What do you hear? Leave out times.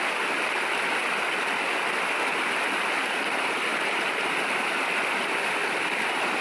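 Shallow rocky stream flowing, with water spilling in a small cascade over a log weir and splashing around a rock: a steady, even sound of running water.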